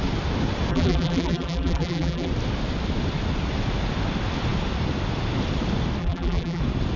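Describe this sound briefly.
Steady road and wind noise of a car driving at an even pace: a constant low rumble with a hiss above it.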